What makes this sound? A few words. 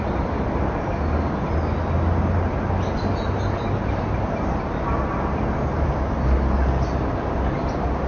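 bird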